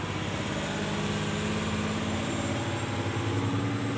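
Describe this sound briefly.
Truck's diesel engine running, heard from inside the cab.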